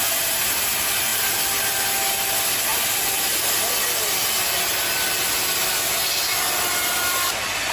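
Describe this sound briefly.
Large band sawmill running and cutting lengthwise through a teak log, a steady, even sawing noise from the blade and machine.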